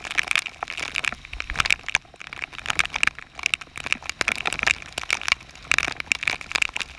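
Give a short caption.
Torrential thunderstorm rain pelting the river surface and a kayak's deck.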